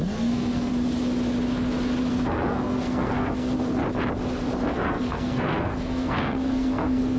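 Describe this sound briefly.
Jet ski engine running at a steady cruising pitch, with wind buffeting the microphone and water spray hissing.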